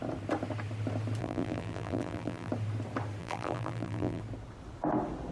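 Hand screwdriver driving screws into the plastic top plate of a kayak tackle pod: a run of light, irregular ticks and clicks, with two sharper knocks near the end.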